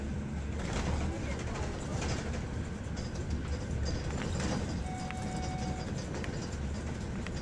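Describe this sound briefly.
Inside a moving bus: the steady low rumble of the engine and road noise through the cabin.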